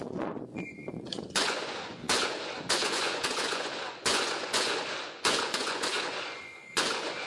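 M14 rifles firing from a line of several shooters. Single shots come at an irregular pace, about eight loud cracks from one and a half seconds in, each trailing off in echo, with a few fainter shots earlier.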